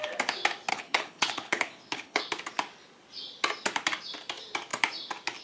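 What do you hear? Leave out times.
Logitech K235 membrane keyboard being typed on rapidly.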